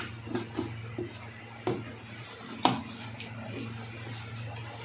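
Raw chicken mince being kneaded by hand in a steel bowl, with a few light knocks and clicks from the bowl and containers on the counter, the sharpest about three seconds in, over a steady low hum.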